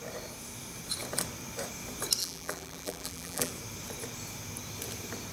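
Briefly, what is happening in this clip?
Steel transmission gears, collars and shaft parts from a John Deere 4430 clinking and clicking against each other as they are handled and fitted together by hand, in scattered bursts.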